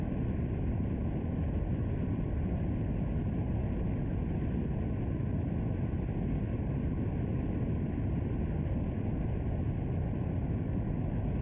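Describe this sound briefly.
Steady low rumble of a car driving: engine, tyre and wind noise at an even level, with no change in pace.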